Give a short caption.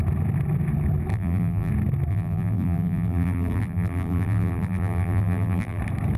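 Quad roller skate wheels rolling over a rink floor, a loud steady rumble picked up close to the wheels.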